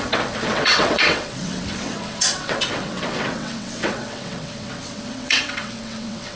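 A handful of sharp, separate clacks and knocks of pool balls and cue being handled at the table, the loudest about a second in and about five and a half seconds in, over a low steady hum.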